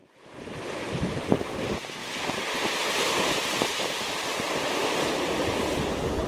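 Sea surf breaking and washing over a rocky breakwater, with wind blowing on the microphone. The sound fades in just after the start, and a few short knocks come through, the sharpest about one and a half seconds in.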